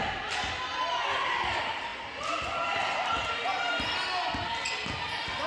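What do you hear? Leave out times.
A basketball bouncing repeatedly on a hardwood gym floor during live play, with indistinct voices of players and spectators echoing in a large gym. A few short high squeaks, sneakers on the hardwood, cut through.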